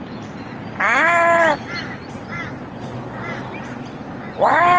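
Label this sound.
crow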